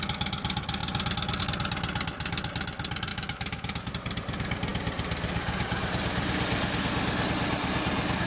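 A 2009 Harley-Davidson Ultra Classic's fuel-injected 96-inch Twin Cam V-twin idling steadily with an even low pulse, a little louder in the second half.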